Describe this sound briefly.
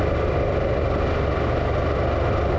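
Harley-Davidson Pan America's 1250 cc V-twin engine running steadily, at an even level throughout.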